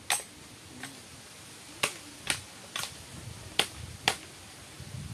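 Sharp cracks of bamboo stems being worked, about eight of them at irregular intervals half a second to a second apart.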